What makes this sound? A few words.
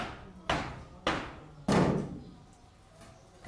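formwork knocking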